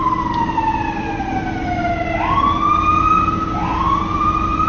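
Emergency vehicle siren wailing: its pitch slides slowly down for a couple of seconds, then sweeps back up, twice.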